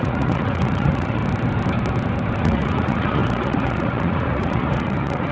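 Steady engine and road noise inside a bus cabin cruising at highway speed, about 90 km/h.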